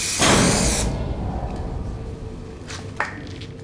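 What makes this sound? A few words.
spray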